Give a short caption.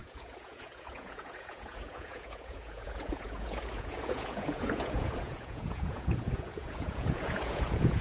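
Wind buffeting the microphone over small sea waves washing at the shore.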